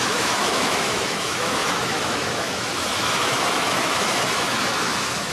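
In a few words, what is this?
waves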